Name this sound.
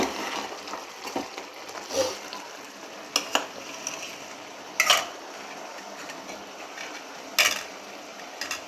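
spoon stirring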